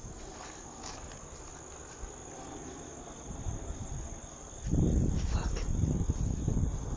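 Insects singing in a steady, unbroken high-pitched drone. About four and a half seconds in, a loud, uneven low rumble starts suddenly and covers it.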